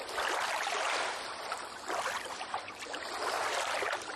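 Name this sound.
waves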